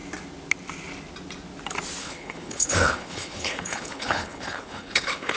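A dog playing with a child on carpet: rustling and scuffing with scattered small clicks, and a short dog vocal sound about two and a half seconds in.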